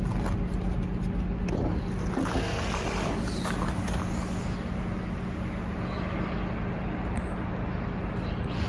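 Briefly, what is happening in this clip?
Rear tailgate of a Nissan Serena minivan being unlatched and opened.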